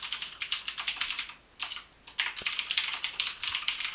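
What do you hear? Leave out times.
Computer keyboard being typed on in quick runs of key clicks.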